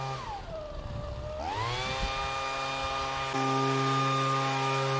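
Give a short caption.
Ryobi two-stroke handheld leaf blower running at high throttle.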